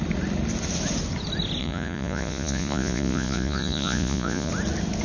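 Outdoor background: a steady high-pitched drone over a low rumble, with a quick run of short rising chirps between about one and three and a half seconds in.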